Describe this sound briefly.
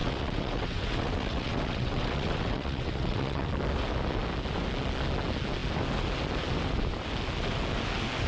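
Multirotor drone's propellers buzzing as it climbs, with rotor wash and wind rushing over its onboard microphone.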